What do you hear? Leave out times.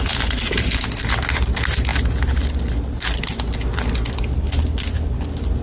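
A foil trading-card pack wrapper crinkling and tearing as it is handled and ripped open by hand.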